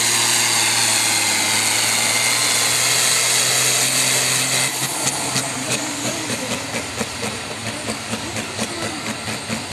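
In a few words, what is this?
tractor engine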